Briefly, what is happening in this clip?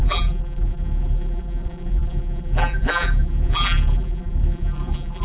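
Chopsticks tapping and clinking against ceramic bowls, side-dish plates and containers: scattered, irregular sharp clicks, some in quick little clusters, over a low steady hum.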